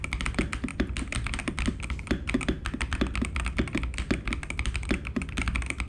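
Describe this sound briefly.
Fast typing on Xinmeng X87 gasket-mounted mechanical keyboards: a dense stream of keystroke clacks. The first board has Outemu Yellow switches.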